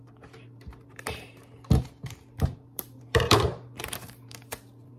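Clear packing tape being pulled off its roll, cut with scissors and handled: about half a dozen sharp knocks and short rasps, the longest about halfway through, over a steady low hum.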